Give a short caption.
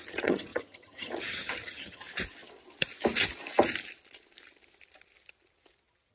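Rustling, scraping and knocking from handling a long telescopic collecting pole, in two long stretches of irregular clatter with a quiet gap between.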